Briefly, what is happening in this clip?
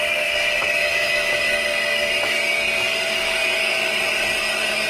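Steady high-pitched mechanical whine in a light aircraft's cockpit.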